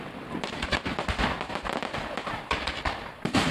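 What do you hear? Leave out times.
Fireworks display: dense crackling and popping from spark fountains and aerial shells, coming in several waves that each start suddenly.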